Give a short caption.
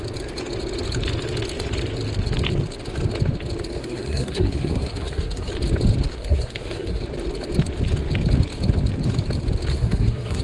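Bicycle rolling along a paved street: steady riding and tyre noise, with an uneven low rumble of wind on the microphone.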